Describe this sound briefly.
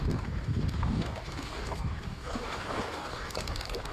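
River water rushing and splashing, mixed with many small splashes, and a low wind rumble on the microphone.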